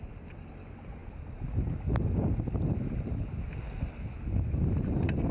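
Wind buffeting the camera's microphone as it is held just above open sea water, with water lapping close by; the rumble grows louder a little over a second in, with one brief sharp click soon after.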